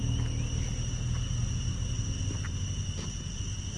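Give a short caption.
Steady high-pitched insect drone, two unbroken buzzing tones, over a low rumble, with a few short chirps and faint clicks scattered through it.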